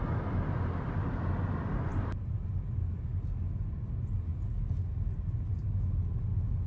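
Car driving, heard from inside the cabin: a steady low rumble of road and engine noise. A hiss over the rumble cuts off suddenly almost two and a half seconds in.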